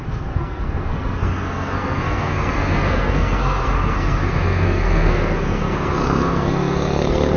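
Road traffic: a car drives past about three and a half seconds in, over the steady low hum of an engine, and an engine note rises slowly in pitch over the last few seconds.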